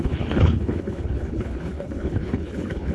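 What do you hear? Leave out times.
Mountain bike rolling fast downhill over a rocky dirt trail: tyres crunching over dirt and stones, with frame and chain rattling in constant small knocks, and wind rushing over the microphone.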